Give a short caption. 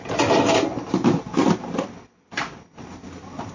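Washing up at a kitchen sink: a plastic colander and kitchen utensils clatter and knock.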